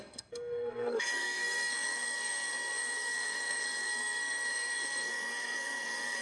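KitchenAid Professional 5 stand mixer motor starting up after a brief knock, then running at a constant speed with a steady high whine as it beats butter and sugar until light and fluffy.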